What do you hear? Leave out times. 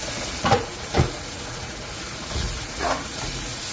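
Curry masala sizzling in a non-stick wok on a gas burner.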